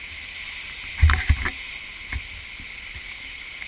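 Footfalls of a hiker climbing a rock trail: a quick cluster of heavy thumps a little after the first second and one more about a second later, over a steady high hiss.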